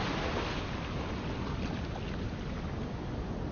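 Ocean surf washing over a beach, with wind noise on the microphone.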